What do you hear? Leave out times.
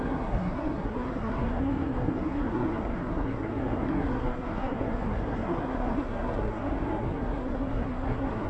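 Electric bike's hub motor whining under power.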